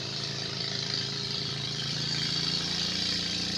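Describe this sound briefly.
An engine running steadily, its pitch drifting up and down.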